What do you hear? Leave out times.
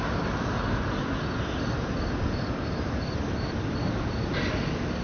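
Steady outdoor street ambience: a low rumble of wind on the microphone and road traffic.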